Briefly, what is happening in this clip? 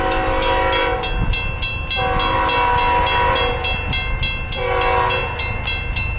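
Air horn of a GE Evolution-series (GEVO) diesel locomotive sounding about seven blasts for the grade crossing as the train approaches. Under the horn.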